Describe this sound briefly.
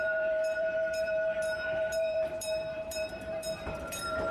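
A park passenger train rolling along, heard from an open car: its wheels click irregularly over the rail joints over a steady rumble.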